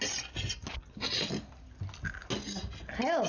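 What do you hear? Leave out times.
Metal spoon clinking and scraping on a stainless steel plate, a run of short sharp clinks.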